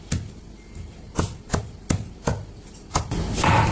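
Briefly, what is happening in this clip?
Granite pestle pounding raw mango pieces, green chillies and spices in a stone mortar.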